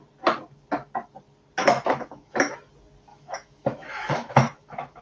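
Jars and containers knocking and clinking against each other and the shelf as someone rummages in an overhead kitchen cupboard: a string of about a dozen separate short knocks.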